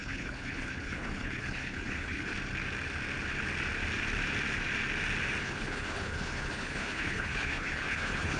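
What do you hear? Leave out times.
Suzuki KingQuad ATV riding along a gravel track: its engine runs under a steady rushing of wind and road noise.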